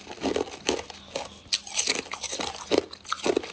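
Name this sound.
ice chewing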